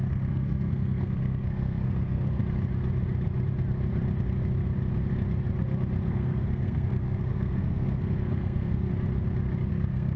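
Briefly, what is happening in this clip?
Demolition derby car's engine running steadily at an even pitch.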